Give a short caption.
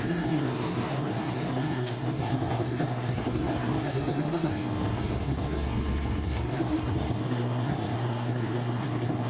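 Lifeboat's inboard diesel engine running, heard inside the enclosed boat. Its low note shifts a few times as the gear lever is moved between ahead, neutral and astern to turn the propeller.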